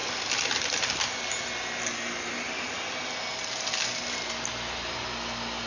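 Shark upright vacuum cleaner running steadily over a rug, with bursts of crackling and rattling as grit and debris are sucked up, about half a second in and again around four seconds in.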